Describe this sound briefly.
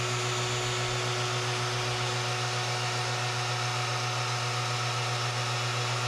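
Ridgid router on a Maslow CNC sled running steadily while the machine works through a test pattern.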